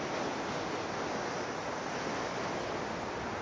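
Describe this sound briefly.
Pacific Ocean surf breaking and washing up a sandy beach: a steady, unbroken roar.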